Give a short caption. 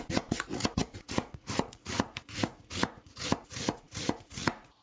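Kitchen knife chopping kabocha squash on a wooden cutting board.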